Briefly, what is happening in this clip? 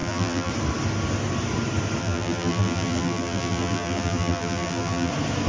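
Motorboat's outboard engine running steadily at cruising speed, a constant drone with a couple of faint steady tones, mixed with rushing wind and water noise.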